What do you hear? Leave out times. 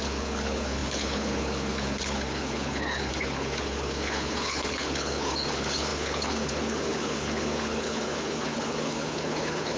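Diesel engine of heavy construction machinery running steadily at a low note, with scattered light knocks and clicks over it.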